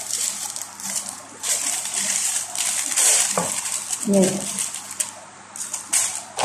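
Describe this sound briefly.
Thin plastic film rustling and crinkling in irregular bursts as it is peeled off raw burger patties by hand.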